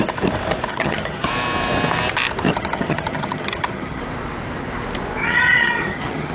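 Maine Coon kitten giving one short, high mew about five and a half seconds in. Scattered light taps and clicks come before it, with a brief rustle at the very start.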